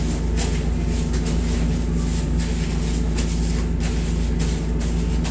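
Steady low hum of a room air conditioner, with faint soft rustling of clothing and skin as a leg is bent and worked on a massage table.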